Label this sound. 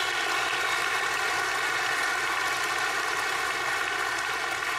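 applause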